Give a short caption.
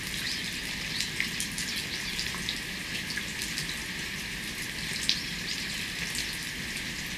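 Rain falling: a steady, thin high hiss with many separate raindrops ticking through it at uneven intervals.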